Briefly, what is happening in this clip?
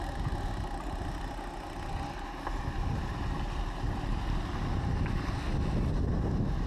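Bicycle riding along a tarmac path, heard from a handlebar-mounted camera.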